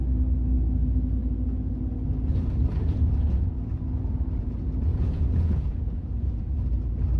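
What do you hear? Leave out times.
Scania N230UD double-decker bus heard from inside the passenger cabin while driving: the engine runs steadily under road and wind noise.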